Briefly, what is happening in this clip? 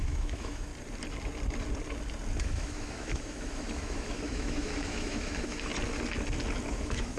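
Mountain bike rolling down a dirt singletrack: low wind rumble on the microphone and tyre noise on the dirt, swelling and easing, with scattered sharp clicks and rattles from the bike over rough ground.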